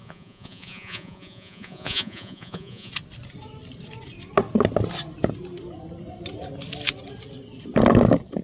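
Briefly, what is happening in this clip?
Small onions being peeled against the upright curved blade of a boti, a Bengali floor cutter. Short scraping, snipping clicks come as the skins are pared. Peeled onions land in a plastic bowl with louder knocks a few times.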